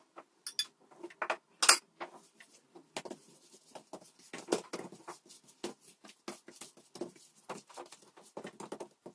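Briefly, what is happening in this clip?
Hands spreading butter over a large, thin sheet of dough and stretching it: soft rubbing and patting with scattered light clicks.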